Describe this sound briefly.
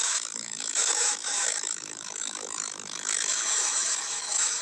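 Porsche 911 Carrera 4S (992) twin-turbo flat-six accelerating hard on a flooded track, its note rising through the gears under a loud steady hiss of water spray from the tyres.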